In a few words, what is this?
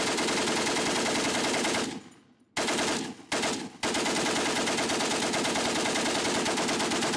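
machine gun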